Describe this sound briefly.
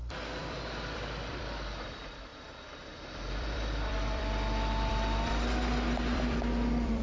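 UAZ Patriot four-wheel-drive SUV engine working hard in deep snow, with its wheels spinning and churning through the snow.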